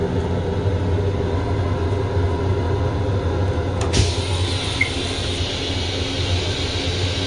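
Steady low hum of the railcar, then about four seconds in a click and a hissing rush as the LIRR M7 restroom's toilet flush starts, rinse water spraying into the stainless steel bowl.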